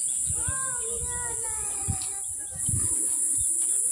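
Steady high-pitched buzz of insects, growing louder a little before the end, with one long drawn-out call about a second in that slowly falls in pitch over about two seconds, and a few low thumps.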